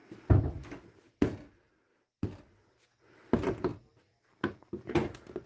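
A series of irregular wooden knocks and thuds, about one or two a second, from thin camper wall paneling being pried and knocked loose during demolition.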